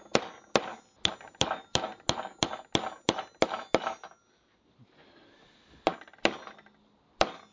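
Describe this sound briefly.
Hammer blows on a wooden block held against a copper rivet, peening the rivet head over into an iron hook plate.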